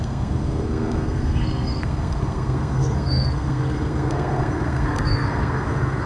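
Open-field ambience: a steady low rumble with a hiss over it, and about five short, high bird chirps scattered through it.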